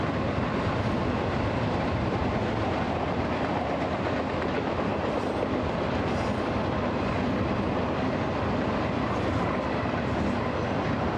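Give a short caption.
Long BNSF auto-rack freight train rolling past, a steady rumble and clatter of its car wheels on the rails.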